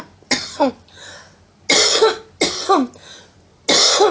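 A woman's coughing fit after a bong hit of cannabis smoke: about five coughs, roughly a second apart, each trailing off in a falling vocal sound.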